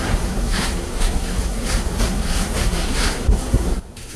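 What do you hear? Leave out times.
Cloth hand towel being rubbed over hands, a run of brushing, rustling strokes.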